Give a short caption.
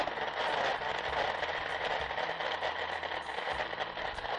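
Sujata electric mixer grinder switched on and running at full speed, blending milk and ice cubes into a banana and strawberry-crush shake.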